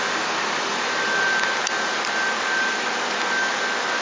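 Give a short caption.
Steady hiss and hum of a parked electric train's on-board equipment, with a thin high whine that holds throughout and grows a little stronger at times, and a few faint ticks.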